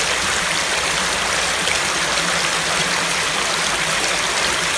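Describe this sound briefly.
Waterfall: water falling and splashing in a steady, unbroken rush.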